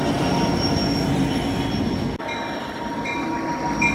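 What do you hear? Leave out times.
A passenger train led by a diesel locomotive rolls past over yard tracks and switches.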